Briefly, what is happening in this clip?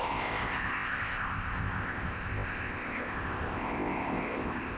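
Street traffic.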